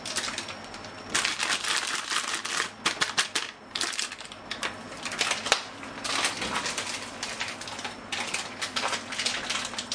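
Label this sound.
seasoning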